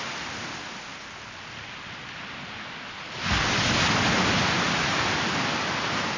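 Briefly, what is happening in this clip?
Sea waves breaking and washing up a shore over a steady hiss of surf.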